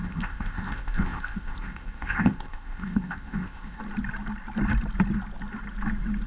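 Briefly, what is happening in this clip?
Sabot sailing dinghy under way in choppy water: a steady rush of water along the hull, with frequent slaps of waves against it.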